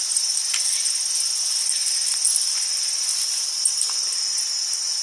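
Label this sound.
insects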